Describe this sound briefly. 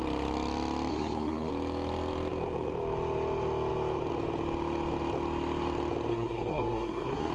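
Harley-Davidson Iron 883's air-cooled V-twin running under load on the road.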